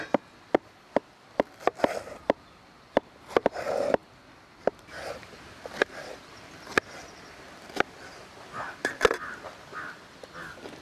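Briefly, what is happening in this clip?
Large kitchen knife cutting through peeled pineapple and knocking on a wooden cutting board: a run of sharp, irregularly spaced chops, with the soft crunch of the fruit between them.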